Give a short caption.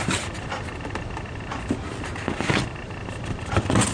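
Paper instruction sheet rustling and crinkling as it is handled and a page is turned, in short scattered rustles.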